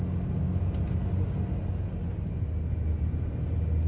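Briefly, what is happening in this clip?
Vehicle engine and road noise while driving: a steady low rumble with an engine hum that shifts a little in pitch and strength as it goes.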